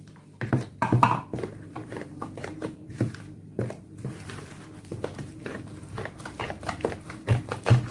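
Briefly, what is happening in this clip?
A spoon stirring a thick grated-potato batter in a plastic bowl: irregular scraping, squelching and knocks against the bowl's side.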